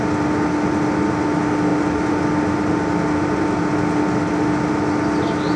the city, the country & me: may 6, 2011
Solingen, Germany, 6 May 2011, 11:51